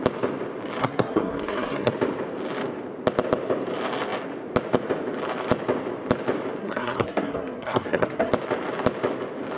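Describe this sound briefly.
Aerial fireworks going off.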